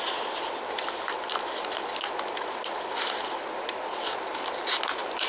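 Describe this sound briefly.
Origami paper crinkling and rustling as fingers fold it and press its creases.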